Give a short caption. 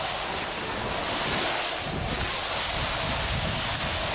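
Snowboard sliding and carving down a groomed snow slope, its edge scraping the snow, mixed with wind rushing over the microphone from the riding speed.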